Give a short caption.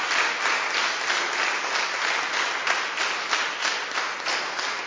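An audience applauding.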